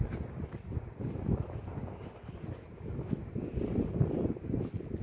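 Wind buffeting the microphone: a low, uneven rushing noise.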